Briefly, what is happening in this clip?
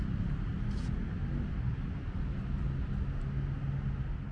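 Steady low rumble of distant city road traffic.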